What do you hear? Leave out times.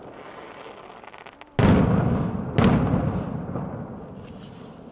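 Aerial firework shells bursting.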